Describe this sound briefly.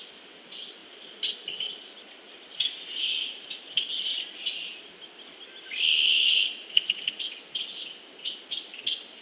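Wild birds calling, with many short chirps scattered throughout.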